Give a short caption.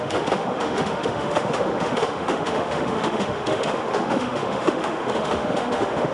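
Narrow-gauge Kurobe Gorge Railway train running steadily, heard from an open-air passenger car: a constant rumble of wheels on rails with light clacks over the rail joints.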